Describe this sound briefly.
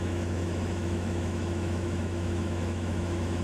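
Diesel engine of a Philippine National Railways train running steadily, a loud, even, low-pitched drone with steady humming tones above it that holds without change.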